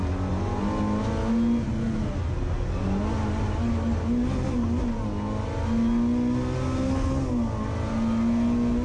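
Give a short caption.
A small racing car's engine revving hard, heard from inside the cabin. Its pitch climbs and drops again and again as the car accelerates, shifts and brakes through a slalom course.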